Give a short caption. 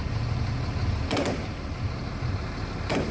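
Aerial fireworks bursting.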